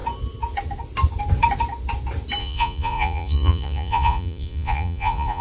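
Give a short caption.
Wind chimes clinking irregularly, the strikes ringing briefly at a few fixed pitches, over a low rumble of wind on the microphone.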